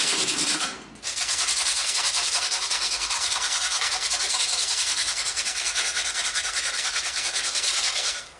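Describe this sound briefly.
A handheld power tool runs steadily against a wooden axe handle, shaping it to fit the head.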